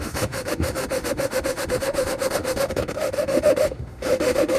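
Small hacksaw cutting through a 1/8-inch steel rod clamped in a vise: quick back-and-forth strokes with a ringing note under them, a brief pause about four seconds in, then a few more strokes.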